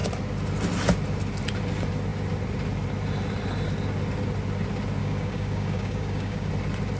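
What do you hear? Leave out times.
Steady low hum.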